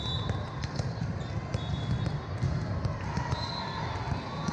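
Volleyballs being hit and bouncing on a gym floor: a string of irregular sharp smacks, with brief high squeaks in between.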